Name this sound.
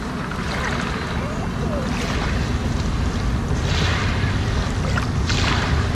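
waves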